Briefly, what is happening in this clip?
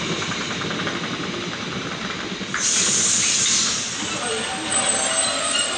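Passenger coaches of a PKP Intercity TLK train rolling past a platform, their wheels knocking over rail joints with short squeals.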